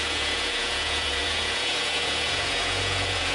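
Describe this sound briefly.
Electric buffer running steadily at low speed, its pad working rubbing compound into car paint: the first compounding stage.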